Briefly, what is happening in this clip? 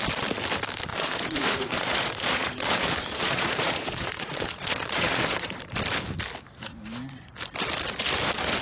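Plastic bag of garden soil crinkling and rustling as it is tipped and shaken.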